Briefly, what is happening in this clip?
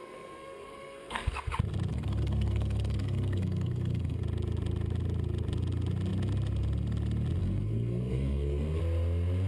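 Arctic Cat 1100 turbo snowmobile engine, a turbocharged three-cylinder four-stroke, being started on a test bench.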